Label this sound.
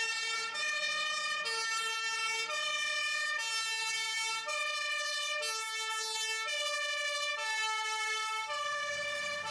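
fire engine siren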